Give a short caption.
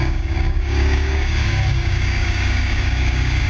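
Motorcycle engine running at road speed, heard from on board the bike, with steady wind noise. The engine note rises and falls gently with the throttle.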